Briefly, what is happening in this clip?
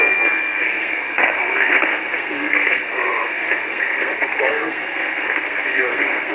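Amateur HF transceiver receiving 40-metre lower-sideband voice through its speaker: hissy band noise with weak, hard-to-follow speech.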